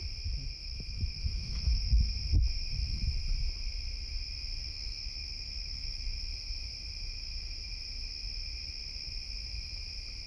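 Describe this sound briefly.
Steady chorus of night insects.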